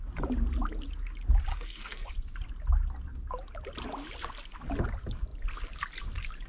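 Canoe paddle strokes in lake water: the blade dipping and pulling with splashes and drips, about one stroke every second and a half.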